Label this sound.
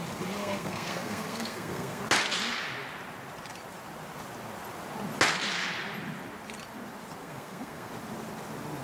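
gunshot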